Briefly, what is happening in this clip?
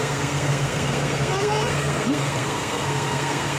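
Steady hum and rush of a metro train car's air conditioning and ventilation while the train stands at a station with its doors open.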